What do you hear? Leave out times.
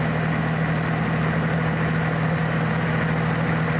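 Engine of a ride-on miniature railway locomotive, a D2-class diesel-outline loco, running steadily while under way, heard from the driver's seat just behind the hood. Its pitch and loudness stay constant throughout.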